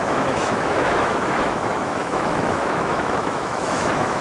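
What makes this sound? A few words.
wind noise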